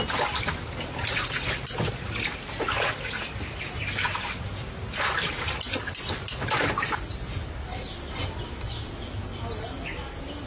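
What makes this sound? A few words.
water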